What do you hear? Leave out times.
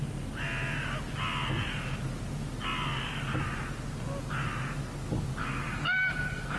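Common ravens calling.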